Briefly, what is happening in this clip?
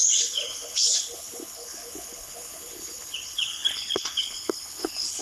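Tropical forest ambience.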